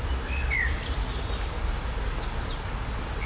Stadtpark, Graz, Österreich - Startpark Graz Pont Morning
Stadtpark in Graz, close to the Glacisstraße (B67)
morning recording, water supply system of pont, no people, far street noise, birds, ducks, doves